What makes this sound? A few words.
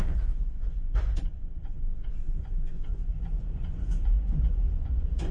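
bus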